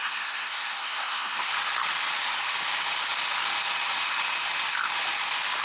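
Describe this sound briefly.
Water jet from a Karcher Follow Me 1800 PSI electric pressure washer's Dirtblaster rotary nozzle blasting a concrete paver: a steady spraying hiss.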